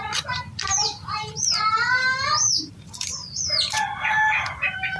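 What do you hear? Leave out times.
Birds chirping.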